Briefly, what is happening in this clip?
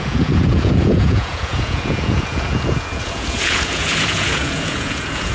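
A car driving out past close by.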